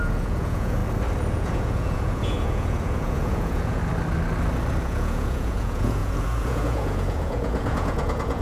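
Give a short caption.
BMW R1200GS Adventure boxer-twin engine running at low speed among town traffic, a steady low rumble as heard from the rider's helmet camera.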